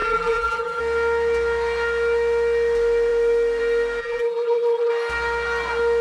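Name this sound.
siren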